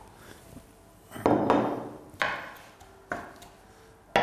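A wooden spatula knocking against a bowl and frying pan as shrimp heads and legs are scraped into the pan: four or five sharp knocks about a second apart, each trailing off briefly.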